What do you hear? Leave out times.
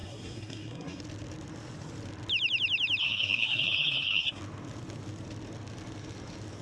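Steady wind and road noise of a road bike ridden at speed, with a low hum underneath and passing car noise.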